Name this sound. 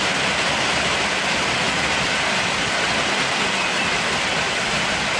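hiss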